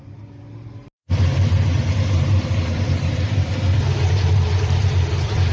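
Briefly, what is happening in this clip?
A faint low hum.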